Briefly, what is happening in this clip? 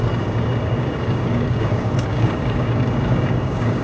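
Car driving, heard from inside the cabin: a steady engine and road hum.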